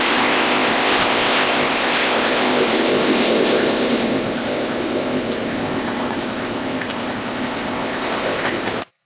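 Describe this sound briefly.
Ocean surf washing over a rocky shore, a steady rushing noise that swells and eases, mixed with wind buffeting the microphone.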